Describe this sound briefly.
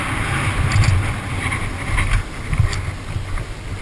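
Mountain bike riding fast down a dirt and gravel trail, heard from a camera on the bike or rider: a steady wind rumble on the microphone under the hiss of tyres on loose dirt, with frequent short rattles and clicks as the bike goes over bumps.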